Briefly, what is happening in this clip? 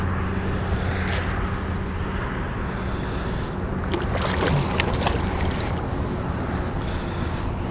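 Shallow water sloshing and trickling around a wading angler's legs and a landing net as a small flounder is scooped up, with small scattered clicks.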